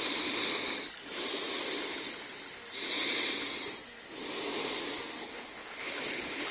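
A person breathing heavily close to the microphone, with long rhythmic breaths about every second and a half.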